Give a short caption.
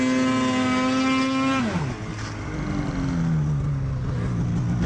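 Snowmobile engine revving up and down as the sled is ridden through deep snow.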